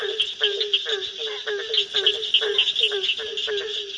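Chorus of calling frogs: cricket frogs clicking rapidly and high, over short low calls that drop in pitch and repeat several times a second.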